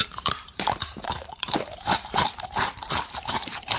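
Close-miked chewing of dark-chocolate-coated salted mini pretzels: a steady run of crisp, crackly crunches, about two or three to the second.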